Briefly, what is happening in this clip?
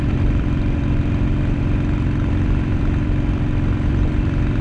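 Harley-Davidson motorcycle's V-twin engine running steadily at a low, even speed.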